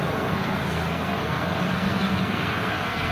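Distant air-ambulance helicopter in flight: a steady, low rotor and engine drone.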